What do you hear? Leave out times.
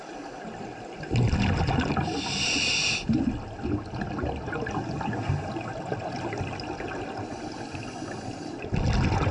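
Scuba regulator breathing heard underwater.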